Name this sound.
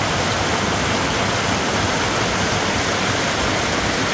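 stream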